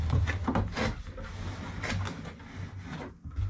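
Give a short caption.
Cardboard packaging of a helmet box being handled.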